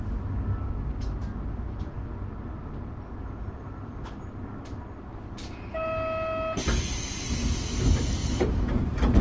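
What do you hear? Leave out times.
Diesel railcar stopping at a small station with its engine humming low.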